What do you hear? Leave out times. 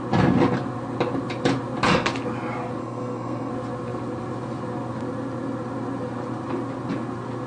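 A hand scraper chipping and scraping dried residue off a wall just below a row of tiles.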